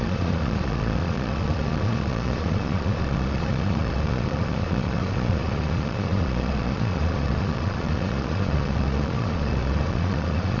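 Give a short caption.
Steady low hum and fan whir of back-room restaurant kitchen machinery, unchanging throughout.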